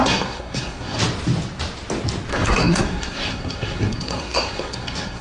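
Takeout containers, lids and dishes being handled and set down on a dining table: scattered clicks and knocks, with a sharper clatter and a brief ringing clink about two and a half to three seconds in.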